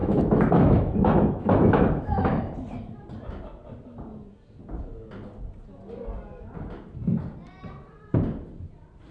lindlar, bergisches freilichtmuseum, skittle alley
an old handmade skittle alley in a historical farm yard building.
soundmap nrw - social ambiences and topographic field recordings